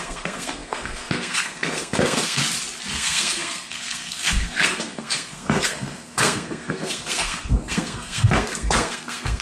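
Footsteps and shuffling on cardboard over a concrete floor, with scattered irregular knocks and scuffs from handling the steel lift parts.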